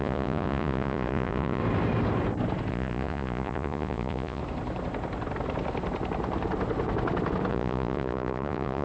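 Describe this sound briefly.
Several Bell UH-1 Huey helicopters running close by, a steady churn of rotors and turbines.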